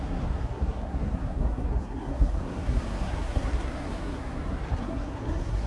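Wind buffeting the microphone with a steady low rumble, while a car drives past on the road, its tyre noise swelling in the second half.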